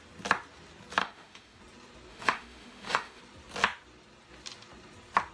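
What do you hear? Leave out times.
Chef's knife chopping an onion on a plastic cutting board.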